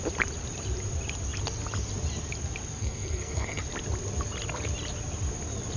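Small fish flapping and splashing in a shallow channel of muddy water, a scatter of irregular little splashes and slaps. Under it there is a steady low rumble and a steady high-pitched whine.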